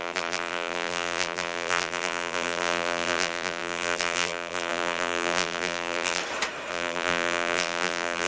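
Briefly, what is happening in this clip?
Durango & Silverton narrow-gauge K-28 steam locomotive blowing its chime whistle, several tones at once: a long blast, a brief toot, another brief toot.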